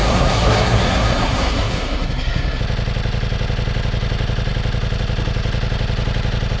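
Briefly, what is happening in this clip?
Ducati Diavel V4 motorcycle's V4 engine running.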